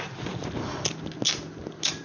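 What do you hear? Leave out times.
A curtain being drawn along its rail.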